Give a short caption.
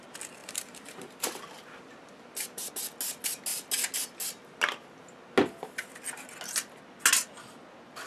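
Foil and paper cupcake liners crinkling as they are pulled apart and pressed into a metal muffin pan, including a quick run of crinkles early on. A few sharp clanks of metal bakeware come through as the pan and the steel mixing bowl are handled.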